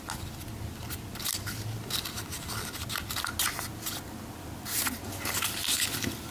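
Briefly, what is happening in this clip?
Origami paper being folded and creased by hand, making faint, irregular crisp crackles and rustles.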